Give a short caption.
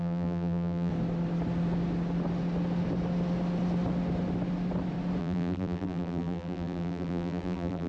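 VW Golf 1's 1.8 16-valve engine on twin Weber carburettors with a Supersprint exhaust, heard loud from inside the cabin at motorway speed.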